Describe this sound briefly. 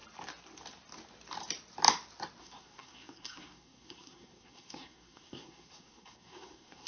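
Old English Sheepdog puppy chewing a homemade whole-quail treat: irregular sharp crunches of the treat breaking between its teeth.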